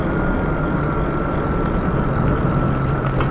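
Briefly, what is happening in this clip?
Electric bike cruising along a street: the motor's thin whine drifts slowly up and down with speed over a steady rush of tyre and wind noise.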